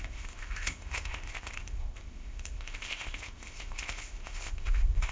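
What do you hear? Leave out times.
Small craft scissors snipping vellum paper.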